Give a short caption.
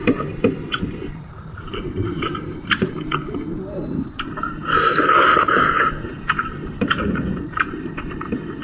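A man chewing and smacking his lips as he eats a chicken leg with rice and greens by hand, making many small wet clicks, over a low steady hum.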